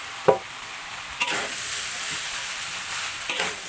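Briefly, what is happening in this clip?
Fried noodles sizzling steadily in a large wok while being tossed and mixed, with a metal spatula repeatedly scraping and knocking against the pan.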